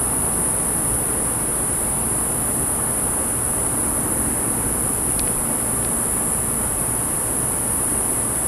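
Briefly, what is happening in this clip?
Cicada singing.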